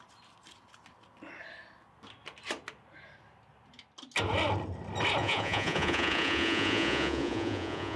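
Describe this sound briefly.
A few faint clicks of wires and parts being handled.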